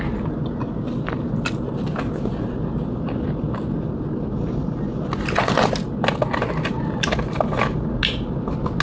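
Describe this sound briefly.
Close-miked bites and crunchy chewing of dry, brittle white clay chunks.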